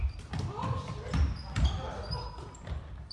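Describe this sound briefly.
Basketball dribbled on a hardwood gym floor.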